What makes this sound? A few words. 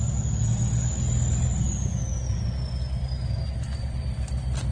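background noise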